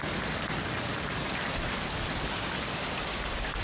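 Rain falling steadily, a soft even hiss with scattered individual drops plinking over it.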